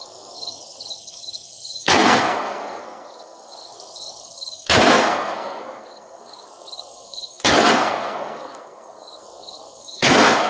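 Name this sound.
revolver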